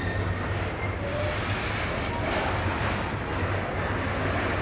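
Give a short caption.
A freight train of covered grain hopper wagons rolling steadily past, its wheels running on the rails in a continuous noise.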